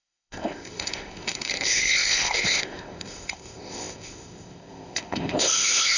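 Click-and-pawl fly reel buzzing in two bursts of about a second each, one about a second in and one near the end, with a few sharp ticks before each: a big rainbow trout is pulling line off a reel that has no drag beyond its clicker.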